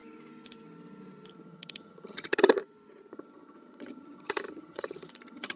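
Handling noises: a series of small sharp clicks and taps, the loudest about two and a half seconds in, over a faint steady hum.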